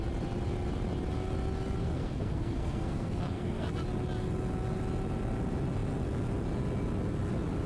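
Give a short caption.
Honda CB600F Hornet's inline-four engine pulling through its stock exhaust.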